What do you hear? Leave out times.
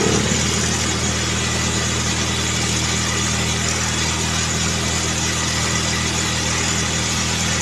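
Steady vehicle engine drone with road and wind noise while riding along a highway. Other vehicles sweep past a few times.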